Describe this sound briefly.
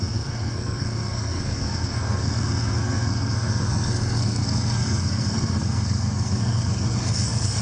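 Departing intermodal freight train: diesel locomotive engines pass with a heavy low drone.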